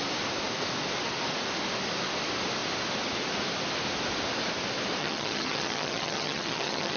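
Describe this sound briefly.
Yōrō Falls, a tall single-drop waterfall, plunging down a rock face into a shallow pool: a loud, steady rush of falling water that does not change.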